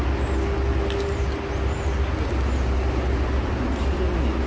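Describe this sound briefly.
Outdoor ambience: a steady low rumble, with faint short high chirps now and then.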